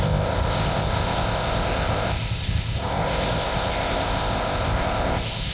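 Gravity-feed airbrush spraying paint: a steady hiss of air, thinning briefly twice.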